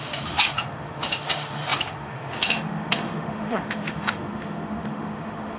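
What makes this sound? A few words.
metal lid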